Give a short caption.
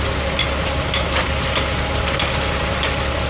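A concrete mixer truck running steadily as a low rumble.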